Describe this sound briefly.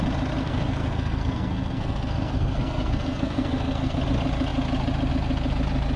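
City buses idling at a stop: a steady low engine hum with a droning tone, over street noise.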